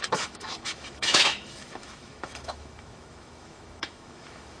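Handling noises: several light clicks and knocks, with a short, louder hissy rustle about one and a half seconds in.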